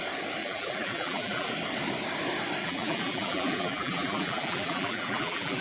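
Fast, muddy floodwater rushing and churning: a steady, even rush of water noise with no let-up.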